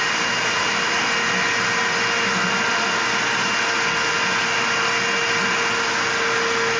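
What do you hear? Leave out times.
Shop vacuum running steadily with a constant whine, sucking engine coolant out of a snowmobile's bottom front cooler hose.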